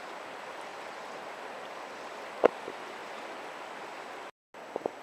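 Steady rush of flowing river water, with a sharp click a little under three seconds in and a few smaller clicks near the end.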